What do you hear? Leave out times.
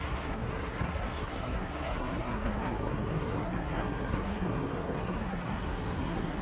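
Steady wind rushing over the microphone, over the low rumble of a moving vehicle.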